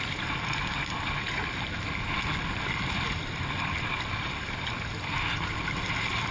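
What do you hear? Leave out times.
Double-bladed kayak paddle dipping and splashing in lake water, faint, with the loudness swelling and easing stroke by stroke and a few light clicks from the paddle and the boat.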